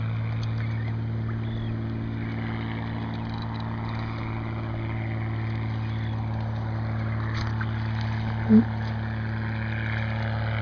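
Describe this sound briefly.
Steady hum of a boat motor running at an even speed.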